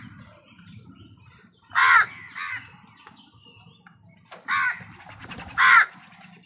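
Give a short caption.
A flock of house crows cawing.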